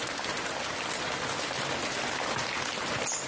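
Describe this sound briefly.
Hail mixed with rain pelting wet ceramic floor tiles: a dense, steady patter of many small strikes.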